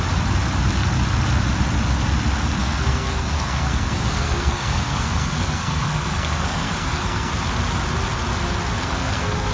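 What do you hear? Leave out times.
Floating pond fountain spraying water: a steady hiss of falling spray splashing on the pond surface, with a low steady rumble underneath.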